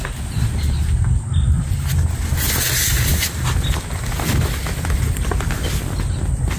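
Footsteps on grass with handheld phone handling noise as someone walks outdoors. A brief rustling hiss comes about two seconds in.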